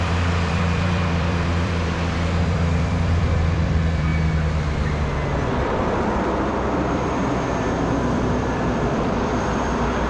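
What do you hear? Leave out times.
Small twin-turboprop aircraft engines running with a steady low drone.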